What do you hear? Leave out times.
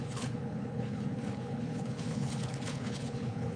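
Thin Bible pages being leafed through: soft, scattered paper rustles and flicks over a steady room hum.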